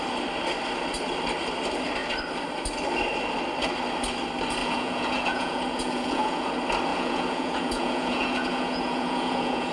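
Brick factory machinery running: steady mechanical noise with a low hum held throughout and scattered clicks and knocks, heard from a film soundtrack played back in a room.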